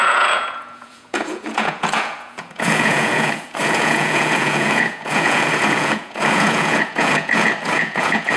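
Food processor motor running in several bursts of one to a few seconds with short breaks, beating cream cheese and sugar until creamy and smooth.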